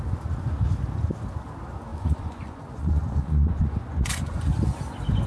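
Low, irregular rumble and thuds of wind buffeting the microphone outdoors, with one short, sharp click about three and a half seconds in.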